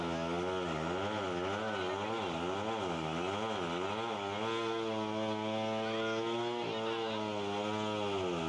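Chainsaw running under load, its pitch sagging and picking up again and again as it works through wood, then holding steadier from about halfway, with one more dip near the end.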